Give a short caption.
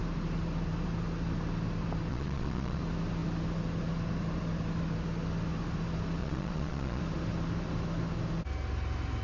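Fire engines' diesel engines running steadily, a low, even drone and rumble.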